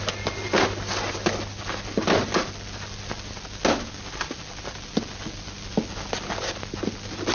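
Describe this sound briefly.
Footsteps and scattered knocks and thuds of a man moving around a small room.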